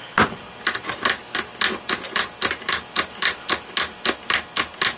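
A single knock, then a rotary selector switch on a Heathkit IT-18 transistor checker clicking through its detent positions at an even pace of about four clicks a second. The switch is being worked back and forth to wipe its tarnished contacts clean after a spray of contact cleaner.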